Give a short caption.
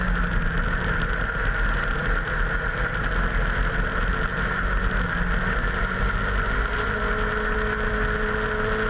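Dirt-track race car's engine running at part throttle, heard from inside the cockpit. Its pitch rises and falls a few times as the throttle changes, over a constant loud rushing noise.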